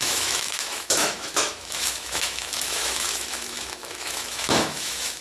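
Packaging crinkling and rustling in irregular bursts as a squashed body pillow is unwrapped, with the loudest sharp rustle about four and a half seconds in.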